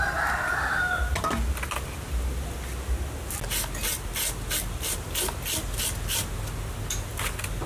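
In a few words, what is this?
knife on corn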